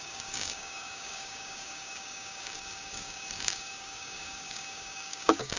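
Aerosol spray-paint can hissing in about four short bursts as paint is sprayed onto a wooden frame, with a sharp knock near the end.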